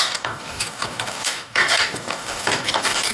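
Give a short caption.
A small metal wrench clinking and tapping against the bolts and steel brake cover of a VéloSolex moped's front brake as the cover is worked loose: irregular metallic clicks and clinks, a few sharper than the rest.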